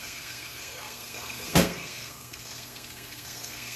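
A single sharp knock a little under two seconds in, over the steady faint hiss of burgers frying on a griddle.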